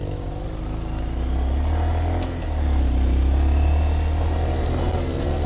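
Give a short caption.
Small Honda motorcycle engine running under way. Its pitch climbs and drops repeatedly as the throttle opens and closes and the gears change.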